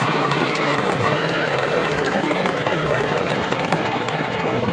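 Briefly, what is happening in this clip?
A burning fireworks market's stock going off all at once: a loud, continuous crackle of firecrackers, dense with sharp pops and bangs.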